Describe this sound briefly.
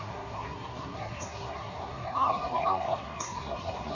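Chorus of many animals calling at once, their overlapping calls running on without a break.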